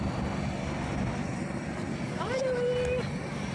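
A steady low engine rumble, with a woman's voice giving one drawn-out, held exclamation about two and a half seconds in.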